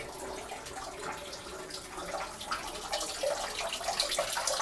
Capuchos Convent, inner fountain, room resonance, wtaer
28 August 2010, 14:40